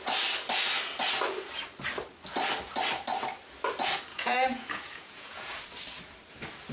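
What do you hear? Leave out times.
A steam iron being pushed across a cotton pillow sham and set down on the table, in a run of short scuffing strokes and knocks, with the fabric being handled.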